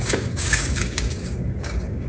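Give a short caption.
Foam packing peanuts being picked out by hand from a wooden wool picker's tray: soft, intermittent rustling and scratchy handling noise, with a few small clicks.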